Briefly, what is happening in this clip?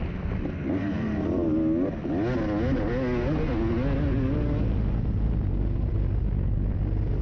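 Motocross dirt bike engine racing hard, its pitch climbing and dropping again and again as the rider throttles on and off round the track, heard from the rider's own helmet.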